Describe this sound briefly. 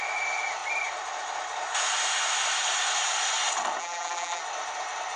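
ESU LokSound 5 model-locomotive sound decoder playing through its small speaker: a conductor's whistle, one long blast and a short one.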